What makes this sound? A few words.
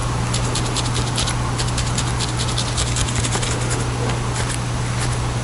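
felting needle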